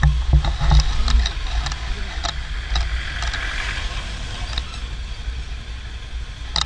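Motorcycle riding along a rough lane: a steady low engine-and-road rumble with wind on the microphone, and scattered clicks and knocks, the loudest just before the end.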